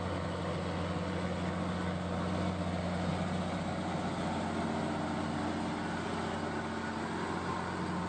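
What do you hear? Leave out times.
Heavy diesel cargo trucks, among them an old Nissan Diesel, driving past one after another with their engines running steadily.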